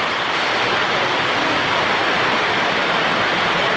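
A model freight train's metal wheels rolling past close by on metal track: a steady rushing noise with no separate clicks.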